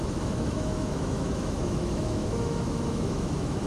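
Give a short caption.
Hot-air balloon burner firing in one long, steady burn to climb; the roar cut in abruptly just before and holds at an even level throughout.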